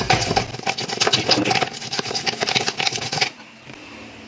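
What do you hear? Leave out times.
Small brush scrubbing the grimy centre hub of a Sharp washing machine's plastic pulsator, in bursts of quick scratchy strokes.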